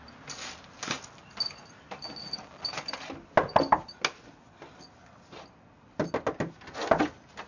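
Knuckles knocking on a wooden front door, in two rounds a few seconds apart, the second round longer.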